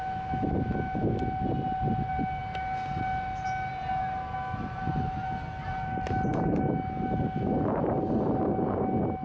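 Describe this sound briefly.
Level-crossing warning alarm sounding one steady high tone without a break, over the low running of a diesel locomotive approaching slowly with its train.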